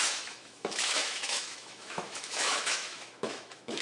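Gift wrapping paper crinkling and rustling in four or five bursts as a present is unwrapped, with a couple of short sharp clicks.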